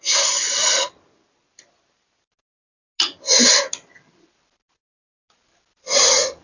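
A person's breathy gasps close to the microphone, three of them a few seconds apart, each lasting under a second.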